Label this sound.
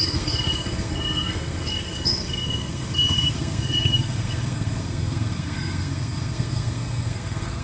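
bell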